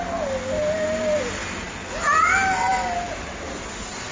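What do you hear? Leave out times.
Cats yowling in a face-off, a territorial threat before a fight.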